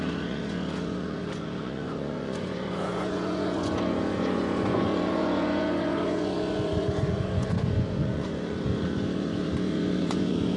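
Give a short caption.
A small engine running steadily at one speed.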